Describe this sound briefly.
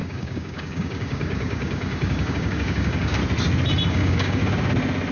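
Auto-rickshaw's small engine running as it drives, heard from inside the open cabin, with many knocks and rattles from the body over the first two-thirds.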